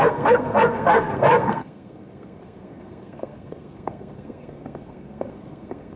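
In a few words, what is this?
dog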